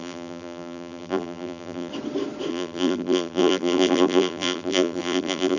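Threaded end of a 1.5-inch ABS plastic pipe being screwed by hand into a sump pump's discharge, the threads rasping in a quick, uneven rub that starts about a second in.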